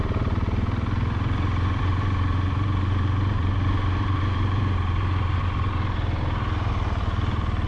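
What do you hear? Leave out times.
KTM 690 SMC R's single-cylinder engine running at low revs on its stock Euro 5 ECU while the bike is ridden slowly through U-turns, the rider at times pulling the clutch to hold the line.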